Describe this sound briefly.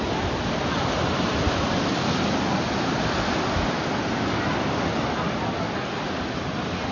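Ocean surf breaking and washing up on a sandy beach.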